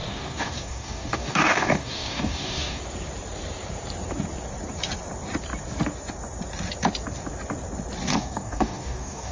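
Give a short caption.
Insects chirring steadily in the grass, a continuous high-pitched chorus. Over it come scattered sharp clicks and knocks as items are picked up and set down on a camp table.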